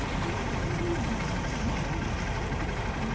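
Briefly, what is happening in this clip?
Street traffic.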